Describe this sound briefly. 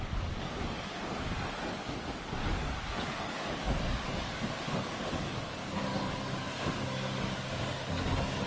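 Wind buffeting the microphone over a steady rushing noise.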